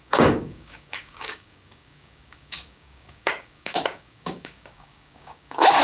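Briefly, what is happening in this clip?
Slime being stretched, pulled apart and scooped out by hand, crackling and snapping stickily in short bursts with pauses between.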